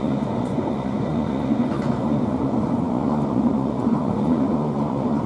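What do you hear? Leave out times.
Nottingham Express Transit tram running on its rails, heard on board: steady rolling noise under a high electric motor whine.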